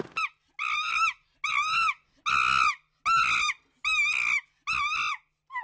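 A monkey giving a run of six high-pitched, wavering calls, each about half a second long and under a second apart, with a shorter one near the end. A horse's hooves clip-clop faintly at the very start.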